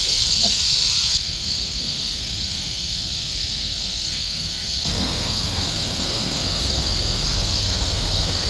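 Steady high-pitched hiss of summer insects mixed with the low, even sound of stream water in a rocky mountain valley, stepping down in level about one and a half seconds in and back up about four and a half seconds in.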